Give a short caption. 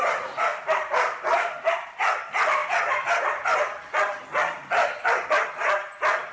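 Dogs barking and yipping.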